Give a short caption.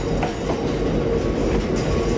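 Freight train of open box wagons rolling past close by: a steady rumble of wheels on rail with irregular clicks as the wheels cross rail joints, and a steady tone running through it.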